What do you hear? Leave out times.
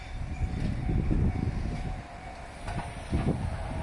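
Japanese level-crossing warning bell ringing steadily while a Keihan 700-series train approaches, with gusty wind buffeting the microphone.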